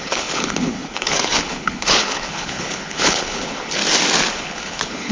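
Footsteps crunching through thick dry leaf litter at a walking pace, with a sharp click about four and a half seconds in.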